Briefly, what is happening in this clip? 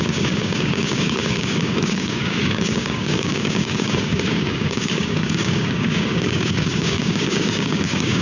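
Aerial bomb fireworks going off in a continuous barrage of sharp bangs and crackle over a low rumble.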